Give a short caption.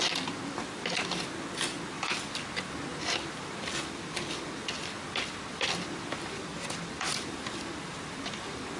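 A small plastic spoon clicking and scraping against a thin plastic tray as powdered pancake mix is stirred with water into a batter. The clicks are soft and irregular.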